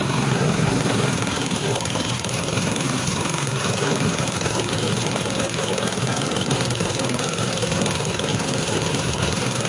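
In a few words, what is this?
rice mill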